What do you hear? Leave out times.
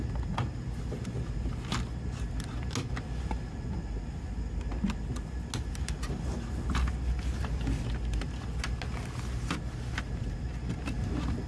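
Plastic CD jewel cases handled and opened: irregular sharp clicks and taps from the hinged lids and disc trays.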